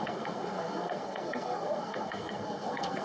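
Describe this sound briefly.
Great spotted woodpecker pecking at a pine cone wedged in its trunk anvil to get at the seeds: sharp, irregular beak taps, often several in quick succession.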